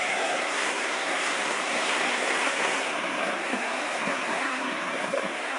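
Rough sea surf washing against rocks, a steady rush of noise.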